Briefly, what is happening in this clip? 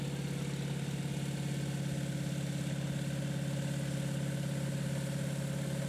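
Super Petrel amphibious biplane's engine and propeller running steadily at low power as the aircraft taxis, an even drone that holds one pitch.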